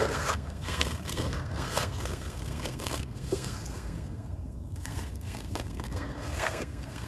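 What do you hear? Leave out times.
Dry, gritty soil lumps crushed and crumbled by hand, with a dense crackle of breaking crumbs and grit pouring into a plastic tub.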